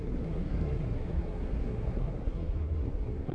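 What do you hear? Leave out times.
Yamaha Tracer 9 GT's 890 cc three-cylinder engine running under way, its pitch stepping up and down with throttle and gear, over heavy wind rumble on the microphone.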